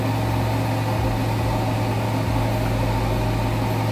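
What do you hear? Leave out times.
Rug centrifuge (carpet spin-dryer) drum spinning at full speed.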